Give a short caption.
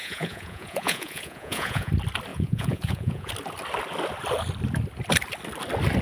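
Water lapping at a small fishing boat's hull, with irregular knocks and rubs against the boat as a handline is hauled in over the side.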